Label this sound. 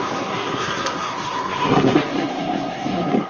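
model airplane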